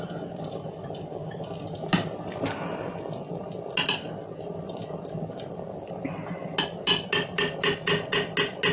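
Metal slotted spoon clinking against a stainless steel pot: a couple of single knocks, then a quick run of about ten taps in two seconds near the end.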